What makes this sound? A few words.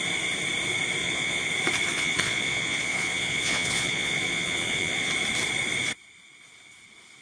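electric fan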